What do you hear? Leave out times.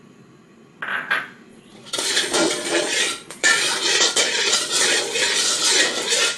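Metal wok spatula scraping and clattering against a steel wok, spreading hot oil around the pan. It starts with a single knock.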